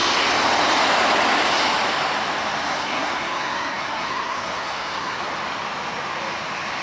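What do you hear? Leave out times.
Boeing 737-800's two CFM56-7B turbofan engines at take-off thrust as it lifts off and climbs away.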